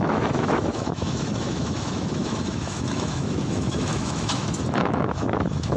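Wind buffeting the microphone of a camera riding on a moving vehicle, a loud steady rumble with the vehicle's running noise underneath.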